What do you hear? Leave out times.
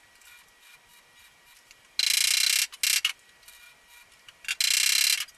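Gasless flux-core MIG welder laying tack welds on sheet steel.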